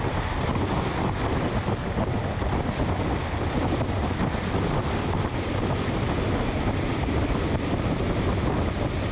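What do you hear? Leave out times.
Steady wind rushing over the microphone of a motorcycle at road speed, mixed with its engine and road noise.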